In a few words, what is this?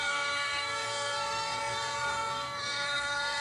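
train horn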